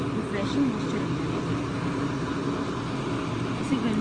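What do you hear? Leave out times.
Steady background noise with indistinct, wavering voices in it.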